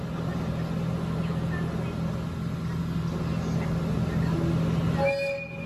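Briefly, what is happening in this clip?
HD300 hybrid shunting locomotive running with a steady low engine hum that grows louder as it moves up to couple onto the train.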